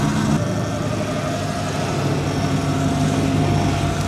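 Sur-Ron electric dirt bike riding along: a faint steady whine from the motor and chain drive over road and wind noise, the whine sinking slightly in pitch as the bike slows.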